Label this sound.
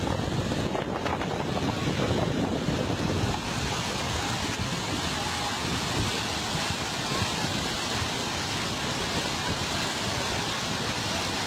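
mudflow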